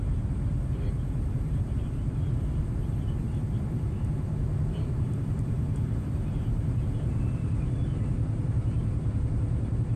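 Scania truck driving at steady motorway speed: a continuous low rumble of engine and tyre-on-road noise, with no change in pace.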